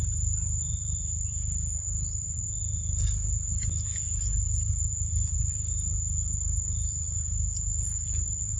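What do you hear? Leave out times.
Forest ambience: a steady high-pitched insect drone over a constant low rumble, with a few faint clicks from leaves and twigs.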